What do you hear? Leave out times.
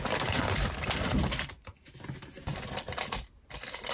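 Kitchen food-prep sounds. A hand oil spray bottle is pumped over fried foods in an air-fryer basket in a run of quick, regular sprays.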